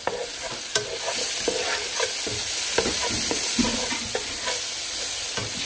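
Sliced onions sizzling in a nonstick frying pan, with a spatula stirring them and repeatedly scraping and tapping against the pan.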